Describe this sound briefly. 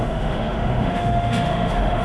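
A road vehicle's engine running close by over a low rumble, with a steady hum, growing steadily louder.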